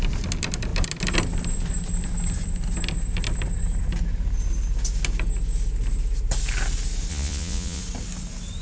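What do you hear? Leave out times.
MAZ 203 city bus heard from inside the cabin while riding.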